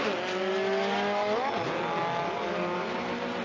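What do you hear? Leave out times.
Two Honda drag cars accelerating hard down the strip from a standing start. The engines climb through the gears.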